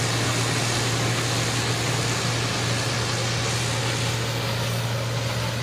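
Combine harvester running steadily while harvesting maize: a loud, even engine hum mixed with the noise of its cutting and threshing machinery.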